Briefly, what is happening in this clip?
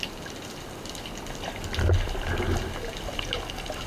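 Underwater ambience heard through a speargun-mounted camera's housing.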